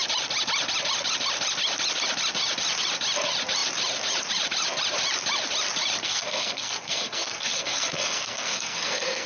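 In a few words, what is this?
hand saw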